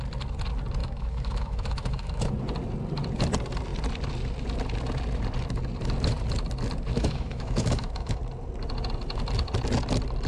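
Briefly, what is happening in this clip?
Wind buffeting the microphone of a Koga gravel bike in motion, over steady tyre rumble and crackling gravel crunches from the dirt path.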